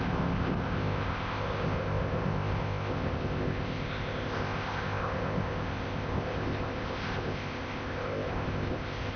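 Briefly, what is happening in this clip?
Fishing boat's engine running steadily under way, with wind buffeting the microphone.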